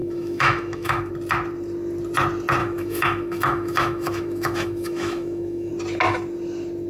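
Kitchen knife chopping a garlic clove on a wooden cutting board: about ten sharp knocks of the blade on the board, unevenly spaced, with a longer pause before the last one. A faint steady hum runs underneath.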